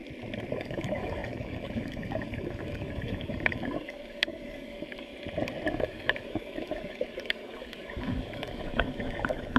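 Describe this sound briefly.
Muffled underwater water noise heard through a GoPro's waterproof housing while submerged.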